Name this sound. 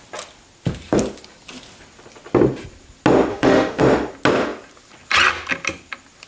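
mallet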